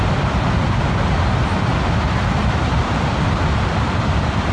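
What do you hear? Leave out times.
Ocean surf breaking on a sandy beach: a steady wash of waves, heaviest in a deep rumble, with no single crash standing out.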